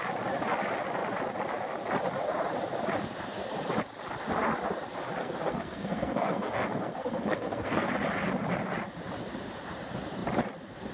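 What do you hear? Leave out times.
Sea surf breaking and washing around shoreline rocks in surges, with wind buffeting the microphone.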